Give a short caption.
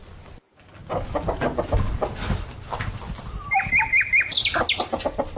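Chickens clucking, mixed with high chirps, in rapid runs of short calls.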